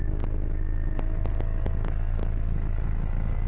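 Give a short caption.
Porsche GT4 Clubsport's flat-six engine at full throttle in sixth gear at about 6,200–6,700 rpm, heard from inside the cabin.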